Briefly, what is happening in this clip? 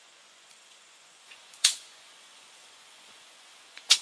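Outdoor wood fire crackling.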